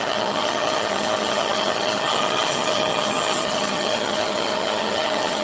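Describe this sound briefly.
Metal lathe running steadily with a constant whine while the turning tool takes the last cut across the outside diameter of a fibre gear blank, shaving it down to fine dust.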